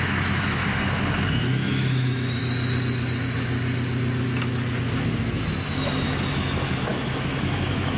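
Flatbed tow truck's engine running while its winch pulls a car up out of the brush. The engine steps up in speed about one and a half seconds in, and a high whine rises with it, holds, then eases off.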